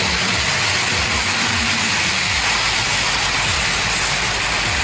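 An H0-scale model freight train of tank wagons rolling past close by, its wheels running on the track: a steady rushing noise.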